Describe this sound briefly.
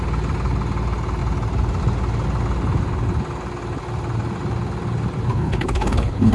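Tractor diesel engine running steadily.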